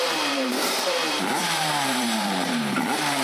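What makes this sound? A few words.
mower engine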